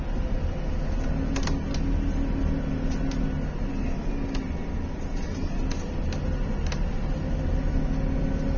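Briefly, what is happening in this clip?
Scania CityWide 12LF city bus with its compressed-natural-gas engine, heard from inside the passenger saloon while driving: a steady low rumble under an engine note that rises slowly as the bus picks up speed. There is a faint steady whine and scattered sharp rattles from the body.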